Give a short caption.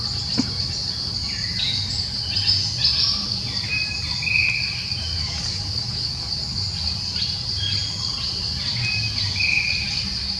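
Forest ambience: a steady high-pitched insect drone.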